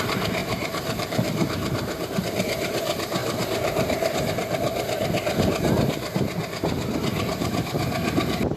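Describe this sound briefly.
Passenger train running along the line, heard from inside a carriage at the window: a steady, loud noise of wheels on rails.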